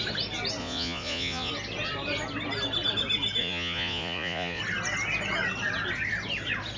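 White-rumped shamas (murai batu) singing at once in a contest line-up: a dense, overlapping stream of quick chirps, trills and whistles, with one longer steady whistle about two and a half seconds in.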